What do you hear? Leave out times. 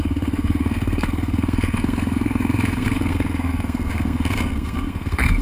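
Kawasaki KLR650's single-cylinder four-stroke engine running steadily while the bike rides a rough dirt trail.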